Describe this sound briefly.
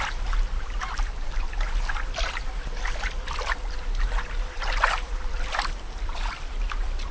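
Water bubbling and trickling, with frequent short, irregular splashy blips over a steady low hum.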